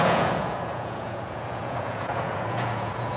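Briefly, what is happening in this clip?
Front-load garbage truck emptying a dumpster over its cab into the hopper.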